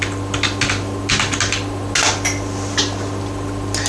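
Computer keyboard typing: a quick run of key clicks in the first two seconds, then a single louder keystroke a little past two seconds in.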